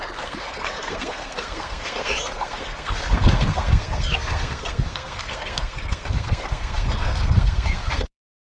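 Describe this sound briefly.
Steady outdoor wind hiss.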